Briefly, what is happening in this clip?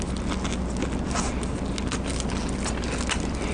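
A person eating fried chicken close to the microphone: scattered crisp crunches and wet mouth clicks as bites are chewed, with some crinkling of a plastic food glove.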